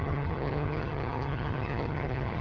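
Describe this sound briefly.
Electric train running at speed, heard from inside the passenger carriage: a steady, loud rumble.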